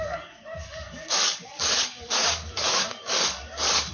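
Dry beans swishing across a woven winnowing tray as it is shaken back and forth, in even strokes about two a second, starting about a second in. The beans are being winnowed clean before they are sorted.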